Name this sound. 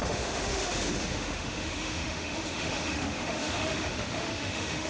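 freight train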